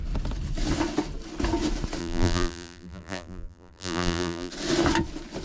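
A clear plastic bag crinkling and rustling as it is handled, in several bursts, mixed with the rustle of a blanket and sleeping bag shifting as the wearer leans over.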